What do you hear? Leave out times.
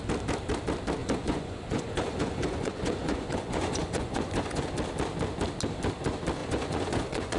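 Rapid, even chopping.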